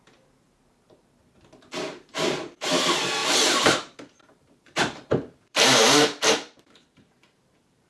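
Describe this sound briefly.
Cordless Milwaukee drill driving screws for a shelf bracket, run in about four short trigger bursts.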